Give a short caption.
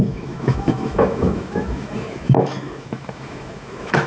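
Wooden rolling pin rolling wheat paratha dough on a granite countertop.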